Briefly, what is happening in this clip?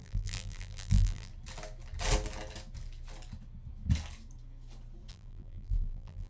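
Trading card packs being handled and torn open: irregular crinkling and tearing of the wrappers.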